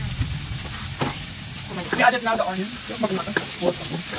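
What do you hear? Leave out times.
Food sizzling in a hot frying pan while a wooden spatula stirs it, with repeated short knocks and scrapes of the spatula against the pan.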